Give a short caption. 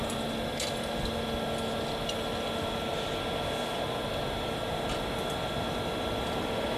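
Diesel-hydraulic engine of a DB V90 shunting locomotive running, with a steady hum that grows louder as the locomotive draws closer.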